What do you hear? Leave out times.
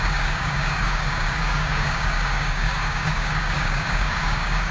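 Yamaha FZ6's inline-four engine droning steadily at highway cruising speed, under a constant rush of wind and road noise.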